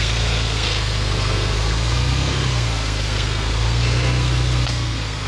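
Rock-crawling Jeep's engine running under load as it climbs over rocks, revving up in two swells, with a single sharp knock about four and a half seconds in.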